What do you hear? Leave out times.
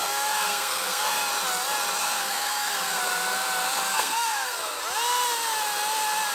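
Atlas 80V cordless brushless chainsaw cutting rounds off a log: a steady electric motor whine with chain noise.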